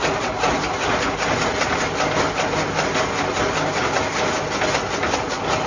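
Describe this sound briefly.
An engine running steadily, with a fast, even, unbroken beat.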